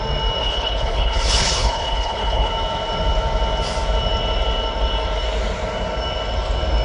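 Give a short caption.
A passenger train at a station platform.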